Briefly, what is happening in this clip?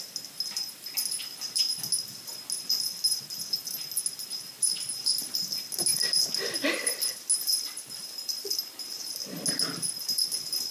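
Small puppy making excited vocal sounds in short bursts, a few of them louder, while it plays with soft toys, over small scattered clicks. A faint steady high-pitched tone runs underneath.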